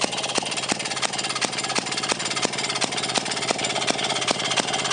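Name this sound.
engine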